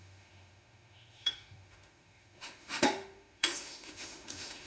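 A metal spoon knocking and scraping against an iron kadai while stirring raw peanuts being dry-roasted. A few sharp clinks come after a quiet start, two loud ones around the middle, then lighter scraping and rattling.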